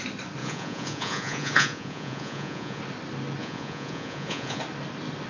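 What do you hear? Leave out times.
Metal nail drill bits clicking and clinking as they are picked out of a small clear cup and pushed into the holes of a plastic bit organizer. The clicks are scattered and light.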